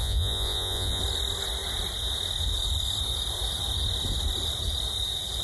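Insects trilling steadily in a continuous high-pitched chorus, typical of crickets, with a low rumble of wind on the microphone underneath.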